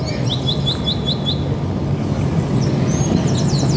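Small birds chirping outdoors: a quick run of about six chirps in the first second and a half, then more high, falling calls near the end, over steady low background noise.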